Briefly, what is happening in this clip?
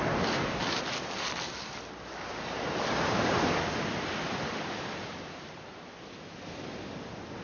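Sea surf breaking on a beach, rising and falling in about five slow surges, the first the loudest.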